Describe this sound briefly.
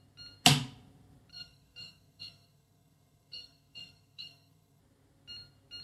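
Motherboard piezo buzzer on an AMI BIOS 286 board sounding its beep code.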